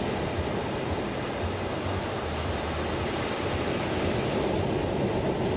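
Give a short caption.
Ocean surf breaking and washing up a sandy beach: a steady rushing wash that slowly swells and eases as the waves come in.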